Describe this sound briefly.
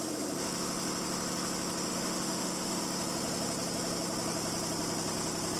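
Caterpillar 3046 six-cylinder diesel engine running on a test stand.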